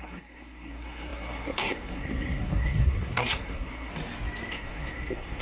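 Insect chirping in a steady, rapid, high-pitched pulse, with spoons and forks clinking on plates a few times.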